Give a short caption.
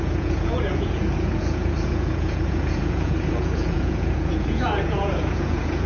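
Mitsubishi Delica 4x4 van's engine idling steadily in a workshop.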